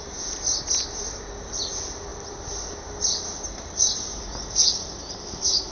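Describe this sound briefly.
Small birds chirping over and over.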